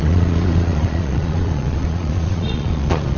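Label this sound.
traffic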